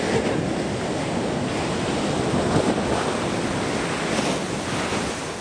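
Ocean surf washing onto a beach, with wind buffeting the microphone. The rush eases off near the end.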